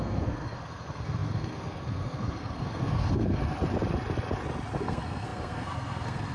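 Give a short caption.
Yamaha R15 V3 motorcycle ridden along a gravel track.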